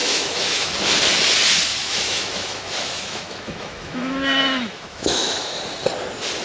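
A sheep bleats once, a short call about halfway through, followed by a sharp click; a fainter, higher call comes near the end.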